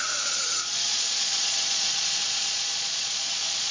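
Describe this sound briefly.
Belt grinder running with a hardened XC75 carbon-steel knife blade held against the abrasive belt, a loud steady grinding hiss as the bevels are thinned down after tempering.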